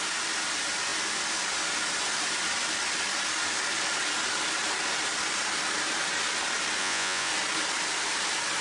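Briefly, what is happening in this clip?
Steam locomotive 3801 venting steam from its cylinder drain cocks with a loud, steady hiss.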